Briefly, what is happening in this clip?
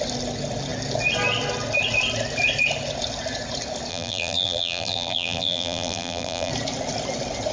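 Steady trickling water, with a small bird chirping in quick runs of short high notes several times over it.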